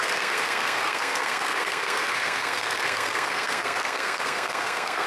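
Crowd applauding steadily, a dense patter of many hands clapping that eases off slightly near the end.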